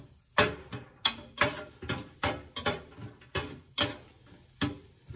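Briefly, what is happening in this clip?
Metal spoon stirring and scraping garlic in a dry stainless-steel Saladmaster electric skillet, with no oil in the pan.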